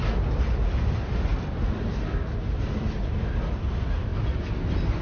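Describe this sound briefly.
Autorack freight cars rolling past at trackside: steady low rumble of steel wheels on rail.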